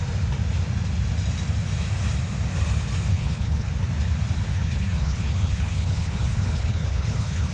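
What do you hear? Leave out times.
Freight train's covered hopper cars rolling on steel rails as the train backs up, a steady low rumble with wheel and rail noise over it.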